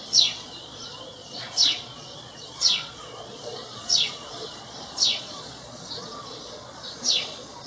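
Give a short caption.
A young sparrow calling.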